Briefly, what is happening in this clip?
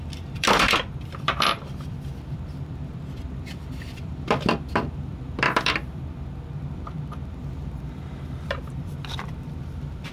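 Small hard parts clattering and clicking on a wooden workbench as they are handled and set down.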